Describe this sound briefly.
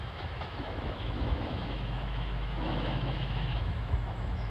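TransPennine Express diesel train running away from the platform into a tunnel: a steady low engine and wheel rumble on the track.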